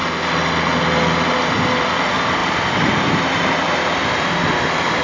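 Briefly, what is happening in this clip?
Kubota M6040 tractor's four-cylinder diesel engine running under load as it pulls a trailer of rice sacks through mud.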